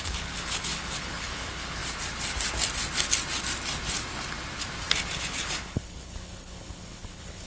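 Wooden bow drill spindle rubbing in a fireboard: a faint dry rasping of quick back-and-forth strokes that stops about six seconds in.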